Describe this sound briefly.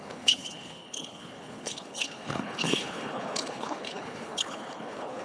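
Long tennis rally on an indoor hard court.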